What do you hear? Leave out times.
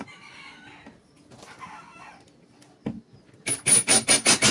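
Cordless brushless impact driver driving a screw into a board.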